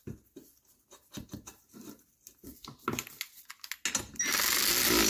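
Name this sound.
cordless ratchet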